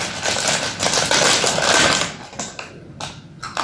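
Crinkling and crunching from a plastic packet of salted peanuts being handled and the peanuts eaten, mostly in the first half, with another short burst near the end.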